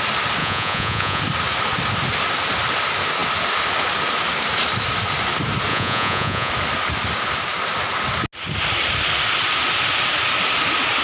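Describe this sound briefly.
Storm wind gusting over the microphone with rumbling buffets, over a steady hiss of heavy rain and choppy sea.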